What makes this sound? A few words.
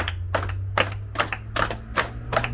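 clapping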